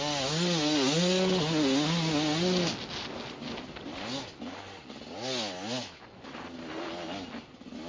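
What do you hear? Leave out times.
TM Racing enduro motorcycle engine heard from an onboard camera, revving up and down over and over as the rider accelerates, changes gear and backs off. It runs in loud pulls with brief quieter dips when the throttle closes.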